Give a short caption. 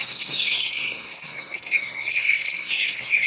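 Woodland birdsong: several birds singing short, overlapping high chirps and trills, over a high note pulsing evenly throughout.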